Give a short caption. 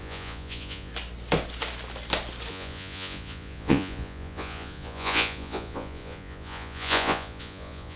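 Football trading card retail box and foil packs being torn open and handled by hand: scattered rips, crinkles and knocks.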